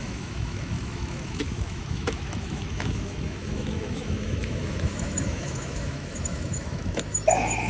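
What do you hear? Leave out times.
Wind rushing over the microphone of a moving bicycle, with road traffic passing alongside.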